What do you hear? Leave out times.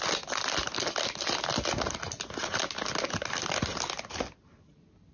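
Clear plastic wrapper crinkling and tearing as a roll of decorative paper tape is pulled out of its cellophane bag.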